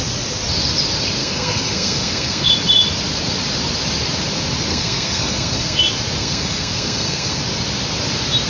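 Krishna River floodwater rushing and churning over a weir, a steady noise of turbulent water, with a few short high chirps.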